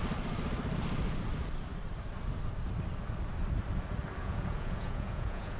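Wind buffeting the microphone of a camera riding along on a moving bicycle: a steady, heavy low rumble, with road noise underneath.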